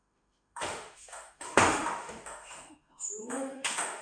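A table tennis rally after a moment of silence: sharp clicks of the celluloid ball off bats and table, the loudest hit about two seconds in, with voices near the end.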